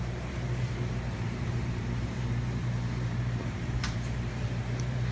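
Steady low electrical hum of running machinery, with one faint click about four seconds in.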